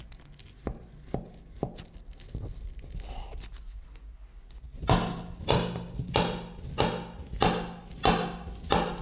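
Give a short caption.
Kitchen knife slicing a peeled banana into rounds on a wooden cutting board.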